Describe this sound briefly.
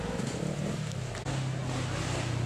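Racing side-by-side's engine revving hard in repeated bursts, its pitch climbing and dropping as the car claws up a steep dirt hill.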